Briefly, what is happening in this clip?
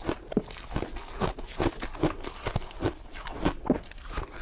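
Crumbly purple-tinted frozen ice being bitten and chewed close to the microphone.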